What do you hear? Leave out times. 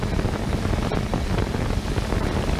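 Wind rushing over the microphone of a GoPro carried on a flying 3DR Solo quadcopter: a loud, steady rumbling hiss.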